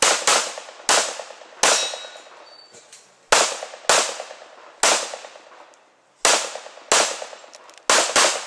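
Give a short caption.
Pistol shots fired in quick strings, often in pairs, about twenty in all with short pauses between strings. Each shot has a brief ringing tail.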